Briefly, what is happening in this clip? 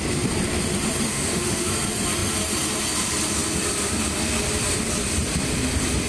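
A long train of freight container flatcars, some of them empty, passing at speed: a steady noise of steel wheels running on the rails.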